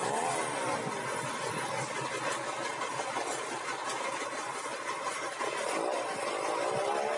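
Band sawmill running: steady machine noise with a motor whine that sweeps down and back up in pitch just after the start, and again near the end.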